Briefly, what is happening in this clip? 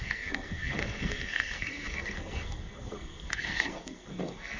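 Wind buffeting the microphone over water washing around, with an uneven, gusty rumble.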